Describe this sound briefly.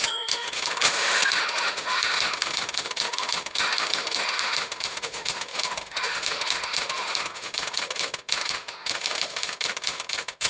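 Typewriter keys clacking at an uneven typing pace, broken by a few short pauses.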